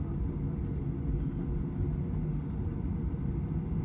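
Cabin noise inside a Boeing 737-800 taxiing: a steady low rumble of its CFM56-7B engines at taxi idle.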